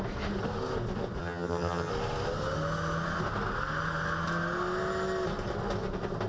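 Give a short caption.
Ford Sierra Cosworth's turbocharged four-cylinder rally engine heard from inside the cabin at full attack, its revs climbing and dropping over and over through gear changes and braking.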